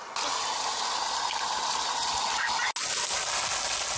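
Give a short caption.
Water jetting up from a broken water pipe under the road and splashing down onto wet concrete: a steady rushing spray.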